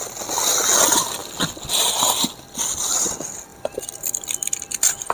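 Thin plastic bag rustling and crinkling as it is handled, then, from near the middle on, a run of small sharp clicks and scrapes of a knife peeling a garlic clove.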